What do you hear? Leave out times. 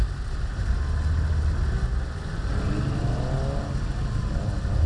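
Car engines running at low speed.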